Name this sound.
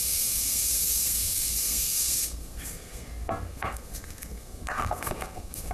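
spray bottle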